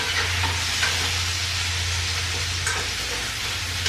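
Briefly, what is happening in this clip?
Steak tips and onions frying in a skillet, a steady sizzle, with a few light clicks of a utensil against the pan as they are stirred.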